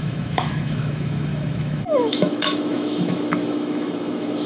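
Metal spoon clinking against a stainless steel bowl while spooning out salad: a few scattered clinks, the loudest a little past halfway.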